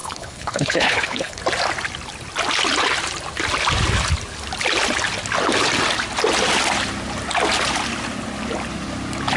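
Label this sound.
water splashing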